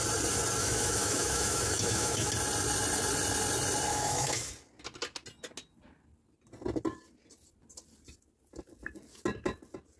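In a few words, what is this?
stand mixer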